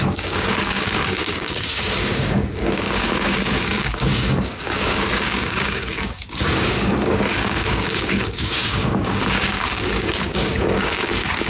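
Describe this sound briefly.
Hands crushing and crumbling dyed gym chalk, lumps breaking between the fingers into powder: an irregular, gritty crunching and crackling with powdery rustling and many small sharp snaps.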